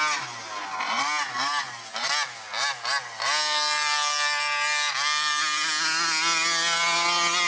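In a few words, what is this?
RC truck engine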